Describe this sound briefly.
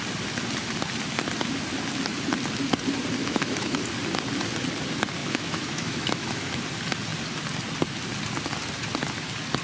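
A steady crackling hiss, dense with small ticks.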